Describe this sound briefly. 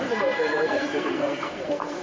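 People talking indistinctly in the background, a steady murmur of voices with no clear words.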